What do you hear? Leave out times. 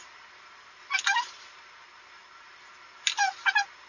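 A metal teaspoon squeaking against the mouth of a plastic bottle as bleach crystals are scooped out: about six short squeaks, each falling in pitch, with pauses between them.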